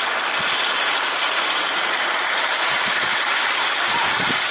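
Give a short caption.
Steady rush of running water, like a stream flowing over stones.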